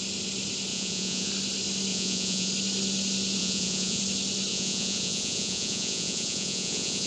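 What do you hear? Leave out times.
Steady insect chorus, a high, even buzzing drone typical of late-summer crickets or katydids, over a faint steady low hum.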